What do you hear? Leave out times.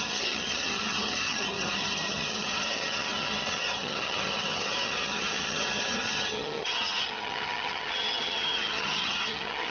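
Table-mounted circular saw running and cutting through the ends of bamboo slats on a cage panel, the motor's steady tone sagging slightly as the blade works through the bamboo, in several passes with short breaks.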